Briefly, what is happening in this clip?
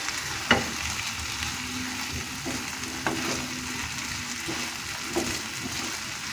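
Moong dal and a fried rohu fish head sizzling in a pan while being stirred with a wooden spatula: a steady hiss broken by a few sharp taps and scrapes of the spatula against the pan.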